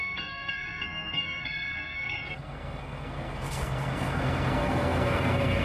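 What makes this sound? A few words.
truck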